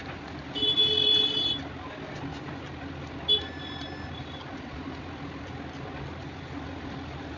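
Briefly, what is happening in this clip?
Steady low traffic rumble.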